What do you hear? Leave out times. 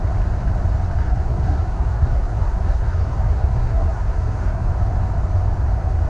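Steady low rumble of a Thor Vegas motorhome driving at highway speed, heard from inside the cab: engine, tyre and road noise with a faint steady hum over it.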